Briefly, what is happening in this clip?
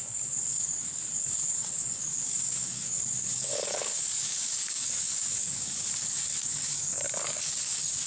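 Insects droning in one steady high-pitched band, with scattered sharp clicks and a few short lower calls.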